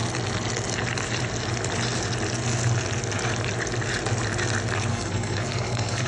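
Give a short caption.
Shrimp, corn and mushroom sauce simmering and bubbling in a frying pan over a steady low hum.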